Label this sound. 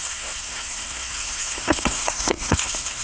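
frying oil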